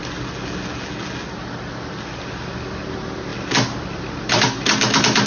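Electric fan running steadily, with a sharp knock about three and a half seconds in and then a quick run of about eight sharp clicks over roughly a second.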